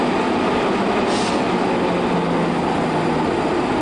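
Inside a 1947 Bern Standard series tram on the move: steady rumble of wheels and running gear, with a low hum that drops slightly in pitch during the middle and a brief hiss just over a second in.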